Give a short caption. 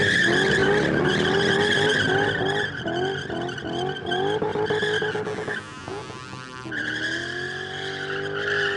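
An engine-swapped BMW E30 doing a burnout: the engine is held at high revs while the spinning rear tyres squeal in a steady, wavering high tone. After a cut, an engine-swapped Nissan Silvia is drifting: its engine revs rise and fall over and over.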